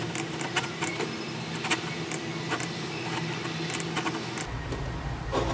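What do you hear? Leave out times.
Typing on a computer keyboard: irregular key clicks over a faint steady hum.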